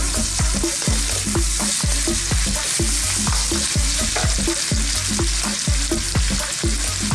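Beef and bean sprout stir-fry sizzling in a wok on high heat, stirred with a wooden spoon that scrapes and knocks against the pan about three times a second.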